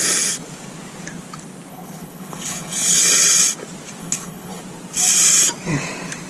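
Three short hissing puffs of air blown through a passage of a Yamaha Grizzly ATV carburetor to clear it, followed by a couple of light clicks near the end.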